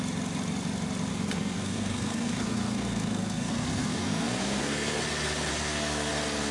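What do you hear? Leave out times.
Car engine running with the automatic transmission in drive and the drive wheels spinning off the ground. It holds a steady hum.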